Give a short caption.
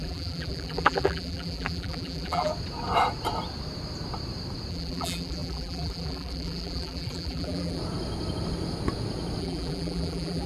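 A steady, high-pitched drone of a chorus of insects such as crickets, with scattered light clicks and knocks of metal camping cookware being handled.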